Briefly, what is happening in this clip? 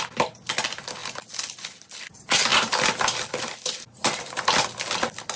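Hands squeezing and crumbling blocks of chalk into powder: dense, irregular crunching and crackling.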